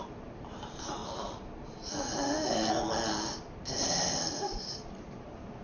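A man's rasping, snore-like breathing through an open mouth, four drawn-out breaths, imitating the labored breathing of a dying person.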